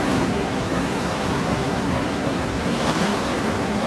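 Swollen, muddy river in flood rushing steadily past, a continuous noise of fast water, the river running high after heavy overnight rain.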